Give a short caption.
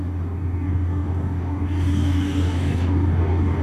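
Irish Rail CAF diesel multiple unit pulling into a station, its underfloor diesel engines humming steadily and growing gradually louder as it draws in alongside the platform.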